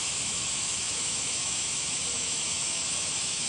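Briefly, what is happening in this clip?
Steady, even hiss with a strong high-pitched band, unchanging throughout, with no distinct events.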